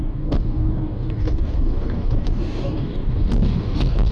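Road and engine noise of a car at highway speed, recorded from inside the cabin. A series of sharp knocks runs through it, and the heaviest thuds come about three and a half to four seconds in.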